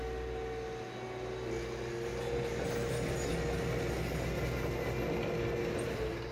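Liebherr 936 crawler excavator's diesel engine running steadily while the machine swings its boom and bucket. The engine note grows louder and rougher for a few seconds in the middle as it works under load, then settles back.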